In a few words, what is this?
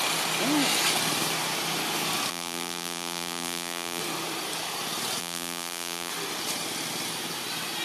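vehicle engine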